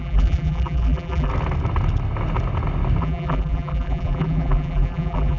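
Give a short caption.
Tecnam P92 light aircraft's piston engine and propeller, heard inside the cockpit while the plane rolls over grass.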